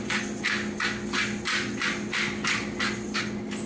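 Hand-held pepper grinder being twisted over a raw pork roast, a regular crunching grind about three times a second, with a louder knock right at the end.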